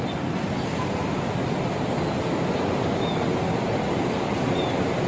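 Steady outdoor background noise, a low even rumble like distant traffic, with a couple of faint short high chirps about two and a half and four and a half seconds in.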